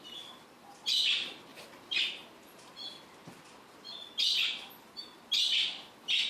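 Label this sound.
squirrel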